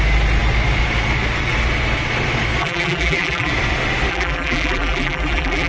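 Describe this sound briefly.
Ursus C-360 tractor's four-cylinder diesel engine running steadily while driving, heard from inside the cab, with a steady high whine over the engine drone.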